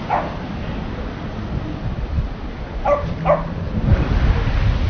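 A dog barking in two pairs of short, sharp yaps, one pair at the start and another about three seconds in, over a low rumble of wind on the microphone.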